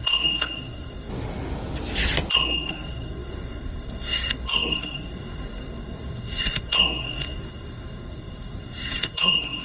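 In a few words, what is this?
card pack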